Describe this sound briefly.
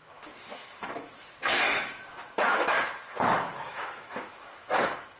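Heavy metal parts and tools being handled and set down on a steel press bed, giving a series of separate knocks and clanks. Two of them leave a short metallic ring.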